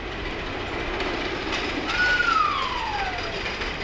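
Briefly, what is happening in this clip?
Rail cars rattling and rumbling steadily along a track.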